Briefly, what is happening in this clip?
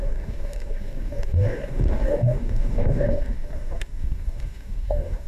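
Muffled underwater sound through a GoPro's waterproof housing: water moving around the case, a low rumble and a steady hum.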